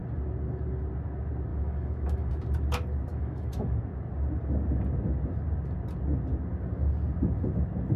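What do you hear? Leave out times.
Cabin noise inside a KTX high-speed train under way.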